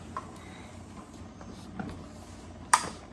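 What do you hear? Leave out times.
Plastic Play-Doh shape cutters clicking and clattering as they are handled.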